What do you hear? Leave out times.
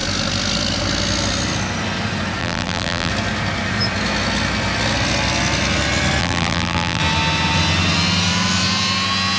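A vehicle engine running steadily.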